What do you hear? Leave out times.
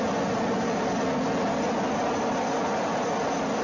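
Steady engine drone of the helicopter filming from above, heard from inside the aircraft.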